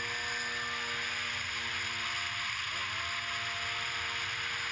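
Racing jetski's engine at high revs, heard from on board: its note drops sharply and climbs straight back twice, at the start and just under three seconds in, as the throttle is eased and reopened. A steady rush of wind and water spray runs underneath.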